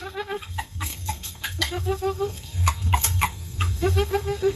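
Monkeys vocalizing: short, sharp rising squeaks, plus three bursts of rapid, stuttering calls, each about half a second long.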